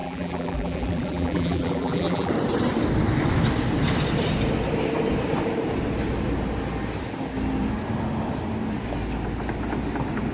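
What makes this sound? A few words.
excavator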